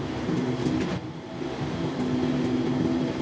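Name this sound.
machine hum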